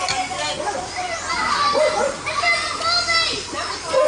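Background voices: children playing and people chattering, with one short click early on.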